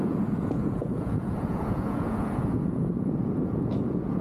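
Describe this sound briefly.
Steady rush of wind on the camera microphone and tyre noise from a mountain bike on the move, with a few light clicks from the bike and trail.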